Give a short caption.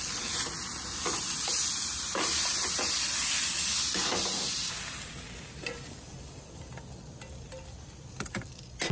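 A catfish fillet with lemon slices sizzling in a small frying pan on a propane camp stove, with a few light knocks of the pan and utensils.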